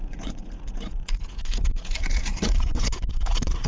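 A landed fish thrashing against a plastic kayak and its lure, a fast irregular run of knocks and slaps that grows busier after about a second, then a splash in the water alongside the kayak near the end.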